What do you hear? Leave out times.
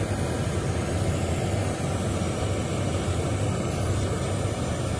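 Oxy-acetylene brazing torch flame hissing steadily as it heats the copper tubes of an air-conditioner condenser coil to braze a leak.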